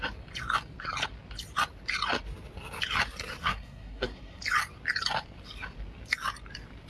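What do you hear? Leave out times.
Flaky freezer frost crunching close to the microphone.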